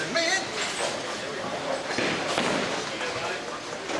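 Bowling alley with people talking in the background, and a bowling ball set down on the wooden lane partway through, rolling toward the pins with a steady rumble.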